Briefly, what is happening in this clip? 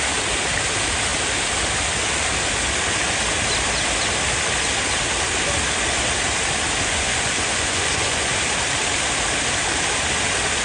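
Steady rush of running water: an even hiss that holds throughout without breaks.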